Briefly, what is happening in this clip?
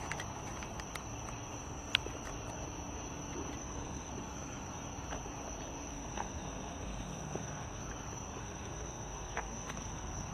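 Steady high-pitched trilling of a night-insect chorus, with scattered light footsteps and clicks on pavement.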